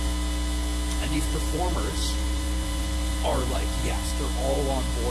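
Steady electrical mains hum from the sound system, the loudest sound, with faint, indistinct speech underneath at two points.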